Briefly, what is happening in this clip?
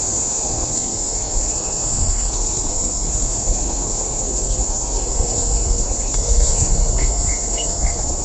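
Steady high-pitched insect chorus, buzzing without a break.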